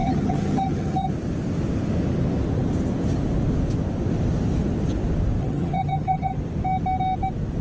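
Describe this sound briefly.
Surf and wind on the microphone, with a metal detector giving short, repeated beeps on one steady mid-pitched tone in scattered clusters as it is passed over a buried target.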